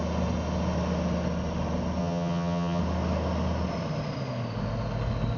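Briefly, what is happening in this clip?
1990 Ford 946 four-wheel-drive tractor's diesel engine running as it drives.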